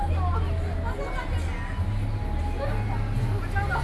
Southeast Asian labor holiday gathering shops and streets, Sony PCM D50 + Soundman OKM II